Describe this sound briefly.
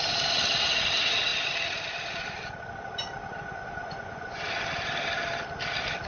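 Electric wood lathe running with a steady motor hum while the spinning wooden log is rubbed down by hand.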